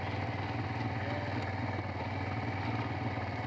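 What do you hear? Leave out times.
Honda Transalp's V-twin engine running steadily while riding at an even cruising speed, with wind noise over it.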